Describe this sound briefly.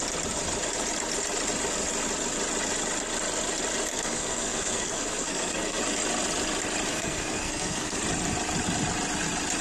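Hyundai Accent Blue CRDi diesel engine idling, with a constant fast 'çit çit' ticking from the accessory belt and alternator pulley that never stops: a sign of a faulty alternator pulley.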